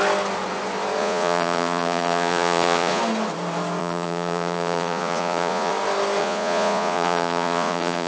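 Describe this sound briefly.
Onboard sound of a Toyota MR2 race car's engine under hard acceleration at racing speed. The note holds high and steps down at gear changes.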